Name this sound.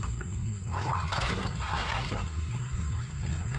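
water splashing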